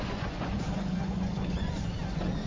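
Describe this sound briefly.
Wind buffeting the microphone on a small boat at sea, with water slapping the hull and scattered short knocks over a steady low hum.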